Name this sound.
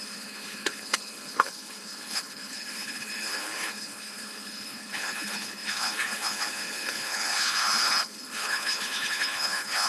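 wood lathe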